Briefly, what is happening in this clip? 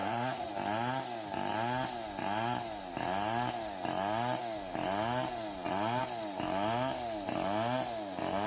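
Petrol chainsaw cutting lengthwise along a log under load.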